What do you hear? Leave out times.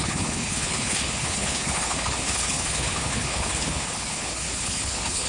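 Single-cylinder stationary diesel engine running steadily, driving a homemade bandsaw mill as its blade rips a teak log lengthwise.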